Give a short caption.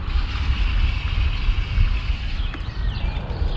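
Wind rumbling on the microphone of a moving bicycle.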